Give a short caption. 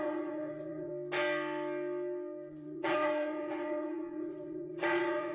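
A single large bronze church bell swung full-circle by an electric motor and rung on its own.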